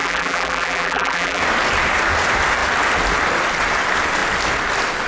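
Banquet audience applauding steadily, a dense even clapping that fades slightly before stopping.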